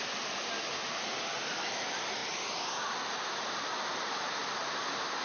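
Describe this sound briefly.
Waterfall pouring onto rock close by: a steady rush of falling water that fills the sound.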